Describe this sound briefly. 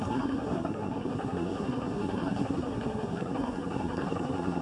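Engine of a river motorboat running steadily at cruising speed, a rapid, even chugging.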